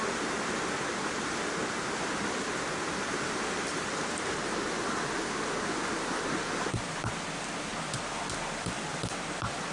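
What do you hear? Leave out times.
A pestle pounding into a small mortar.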